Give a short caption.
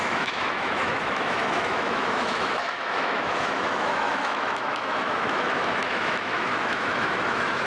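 Ice hockey game noise in an indoor rink: a steady rush of skates scraping the ice and echoing arena noise.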